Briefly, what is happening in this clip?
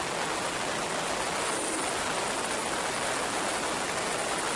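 Steady rush of wind on the microphone of a riding motorcycle at road speed, with the Yamaha's inline-four engine running underneath.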